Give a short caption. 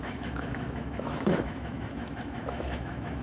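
Close-miked eating sounds of fish curry and rice eaten by hand: scattered mouth clicks and chewing, with fingers working the food on steel plates, over a low steady hum.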